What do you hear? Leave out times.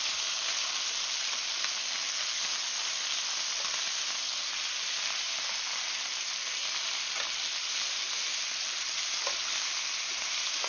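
Chicken thighs and drumsticks searing in a stainless steel pan: a steady sizzle with occasional faint pops and clicks as the pieces are turned with tongs.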